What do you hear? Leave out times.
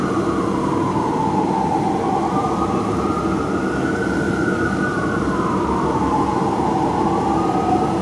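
Steady city traffic noise.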